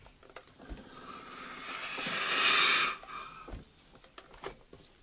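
Philips steam iron releasing a burst of steam while pressing a seam flat: a hiss that swells for about two seconds and then cuts off suddenly.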